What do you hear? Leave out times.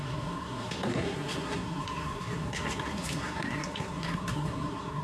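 A plastic bottle of polish being handled and shaken.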